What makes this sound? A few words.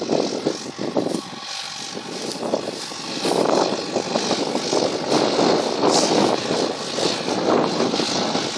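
tractor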